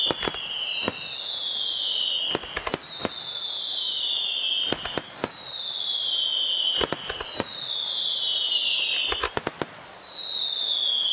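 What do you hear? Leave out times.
Aerial fireworks display.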